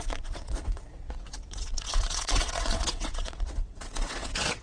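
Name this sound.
card pack wrapper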